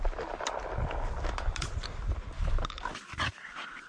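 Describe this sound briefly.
Hunting dog panting as it works through tall grass, with rustling and several scattered sharp crackles of stems and brush.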